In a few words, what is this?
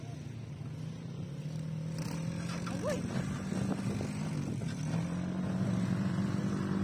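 ATV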